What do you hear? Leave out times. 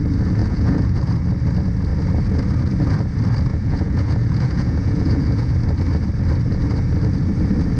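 Honda CB500X parallel-twin motorcycle cruising at highway speed: a steady rush of wind on the rider's camera over the engine's drone.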